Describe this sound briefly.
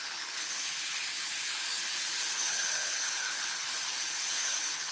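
Angle grinder grinding steel, its whine wavering in pitch as the disc is pressed into the work, over the steady rush of a TEKA Filtoo fume extraction unit sucking air and sparks through its arm.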